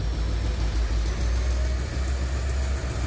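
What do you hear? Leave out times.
Reading & Northern freight train rolling by close at hand: a loud, steady low rumble of locomotive and cars on the rails.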